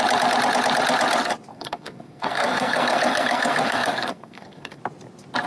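Electric domestic sewing machine running a straight stitch through fabric and bias tape, its needle clattering rapidly and evenly. It sews in three short runs of about two seconds each, with brief stops between them.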